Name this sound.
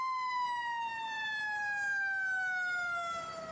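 siren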